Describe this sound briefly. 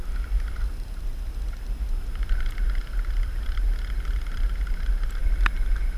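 Wind rumbling on the camera microphone aboard a fishing kayak at sea.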